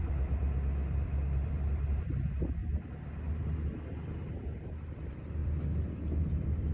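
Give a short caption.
Low, steady rumble of a diesel pickup truck driving: the 1997 Ford F-350's 7.3 L diesel engine and road noise heard from the cab.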